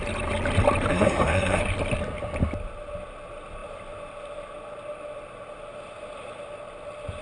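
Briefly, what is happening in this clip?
Water churning and bubbling around a swimmer as heard from underwater, in several long louder stretches during strokes and wall turns, with quieter stretches between them.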